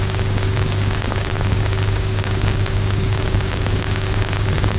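Background noise of a 1942 film soundtrack: steady hiss and a low hum, with a few faint scattered clicks.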